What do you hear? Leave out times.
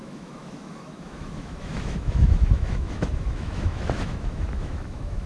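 Wind buffeting the microphone.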